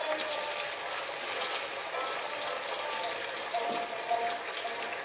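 Blended tomato and onion paste frying in oil in a pan: a steady sizzle with many small crackles and pops.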